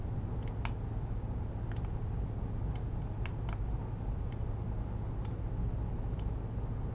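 Computer mouse clicking: about ten short sharp clicks at uneven intervals, some in quick pairs, as map markers are clicked and dragged. A steady low hum runs underneath.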